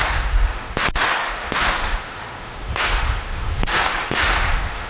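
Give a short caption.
Firecracker chain going off.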